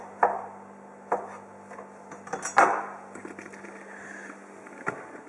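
Chef's knife chopping smoked sausage into small cubes on a cutting board: a handful of sharp knocks at uneven intervals, the loudest about three seconds in, with a few quieter knocks near the end.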